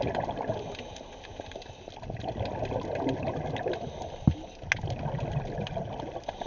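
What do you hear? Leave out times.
Scuba regulator exhaust bubbles heard underwater.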